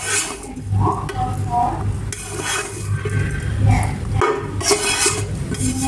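Spatula scraping cooked shredded chicken out of a pan into a bowl, in repeated strokes, with one sharp knock of the utensil against the pan about four and a half seconds in.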